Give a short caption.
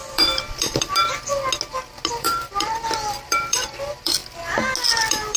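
Metal spoons and forks clinking against bowls at the table, many short sharp clinks each with a brief ringing tone, at irregular intervals.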